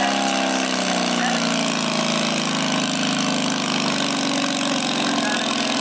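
Cub Cadet garden tractor's engine running hard under heavy load through its straight upright exhaust stack as it drags a stoneboat pulling sled. Its pitch sags about half a second in as the load builds and the engine lugs down, then holds steady.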